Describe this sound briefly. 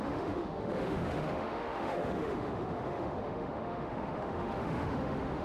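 Wind buffeting the microphone of a helmet camera during a descent under an open parachute: a loud, rough, steady rush with a few brief lulls.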